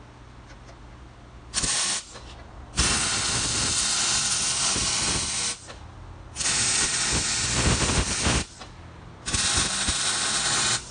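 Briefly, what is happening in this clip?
Arc welder welding a half-inch steel bolt onto a quarter-inch steel plate, with a steady frying hiss in four bursts.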